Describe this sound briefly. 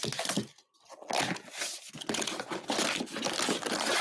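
Packing tape on a cardboard shipping box slit with a box cutter and the flaps torn open, with crinkling and tearing of the packaging. A short spell of it comes first.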